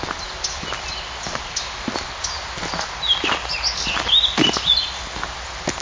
Walking on a forest road. River noise nearby.